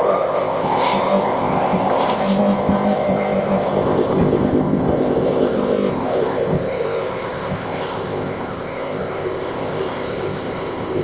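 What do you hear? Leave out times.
Greater Anglia Class 321 electric multiple unit passing at speed: wheel and track rumble under a whine of several tones that slowly fall in pitch as the train goes by.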